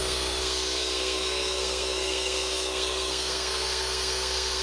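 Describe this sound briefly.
An air compressor motor starts and runs with a steady hum while compressed air hisses from an air gun into a fishing buoy.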